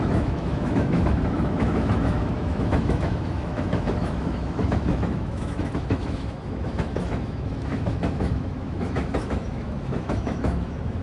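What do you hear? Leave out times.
White Pass & Yukon Route narrow-gauge passenger train running on the rails: a steady rumble with rapid wheel clatter and knocks.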